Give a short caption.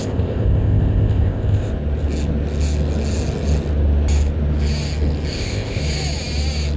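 Yamaha 115 outboard motor running steadily at slow trolling speed, a low even drone, with the rush of the boat's wake.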